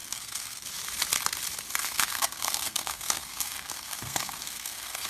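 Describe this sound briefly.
Cheese puffs being crushed and crumbled in bare hands.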